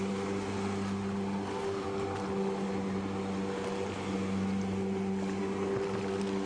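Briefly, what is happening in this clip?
Jet ski engine running at speed, a steady drone over a noisy hiss.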